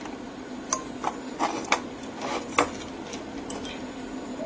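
Small sharp clicks and taps of metal tools and component leads against a circuit board during hand soldering, about eight in three seconds, some with a brief light ring. A steady low hum underlies them.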